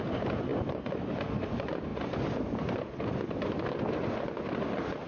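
Aerial fireworks bursting many at a time, a continuous barrage of overlapping bangs and crackling from glitter-star shells.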